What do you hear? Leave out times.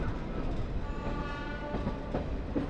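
Diesel-electric multiple unit (DEMU) train running on the track: a steady rumble with a few wheel knocks over rail joints.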